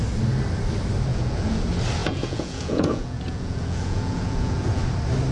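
Steady low mechanical hum, with a few light clicks and clinks of brake parts and a lube brush being handled, the loudest about two seconds in.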